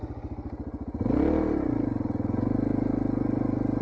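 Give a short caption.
Yamaha TTR230 dirt bike's air-cooled four-stroke single-cylinder engine, heard from the rider's seat, revving up and easing off again and again as the bike is ridden. Several quick throttle blips rise and fall.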